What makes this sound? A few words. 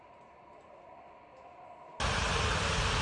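gas fire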